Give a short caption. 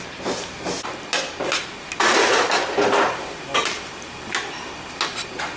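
Dishes, pots and metal utensils clattering and clinking in irregular bursts as food is handled and served, with a scattering of louder clanks.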